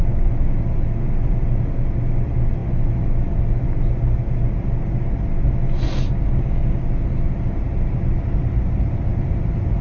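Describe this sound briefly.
Engine and road noise of a moving vehicle heard from inside it.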